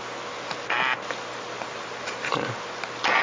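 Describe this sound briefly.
Small camcorder zoom motor whirring in three short buzzy bursts as the lens zooms in, with a faint click before the first.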